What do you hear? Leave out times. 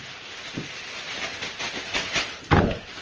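Handling of a boxed electric grill and its cardboard packaging: light rustling and small taps.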